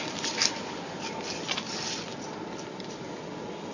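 Low background noise with a few faint clicks and rustles, the loudest about half a second in.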